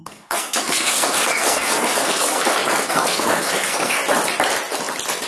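Hall of children applauding: dense, many-handed clapping that starts about half a second in and tails off near the end.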